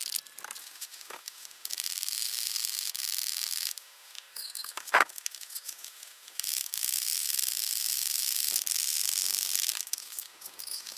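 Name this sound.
plastic wrapping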